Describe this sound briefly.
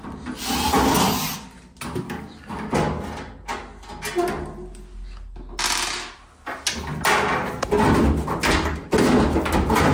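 Front casing of a Baxi Solo HE gas boiler being unscrewed and lifted off.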